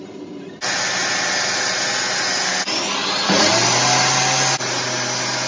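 Table saw running loudly, a motor whine rising quickly about three and a half seconds in and then holding steady, as strips of a glued-up maple and mahogany panel are cut on a crosscut sled.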